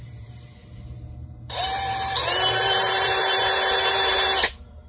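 Cordless drill with a twist bit drilling out a small brass fitting held in the hand. It starts a little under two seconds in, rises to a higher, steady speed half a second later, runs for about two seconds and stops abruptly.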